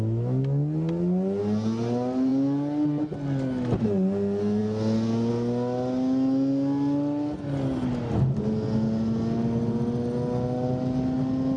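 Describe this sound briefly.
Mazda RX-8's two-rotor Renesis rotary engine accelerating hard from a standstill, heard from inside the cabin.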